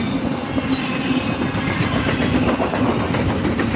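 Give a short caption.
Double-stack container freight train's well cars rolling past: a steady, loud rumble and clatter of steel wheels on rail, with short high-pitched wheel squeals scattered throughout.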